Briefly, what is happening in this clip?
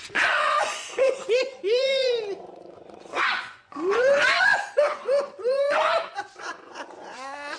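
Chihuahua growling and snarling in quick bursts, broken by short high-pitched barks and yips: guarding its bone.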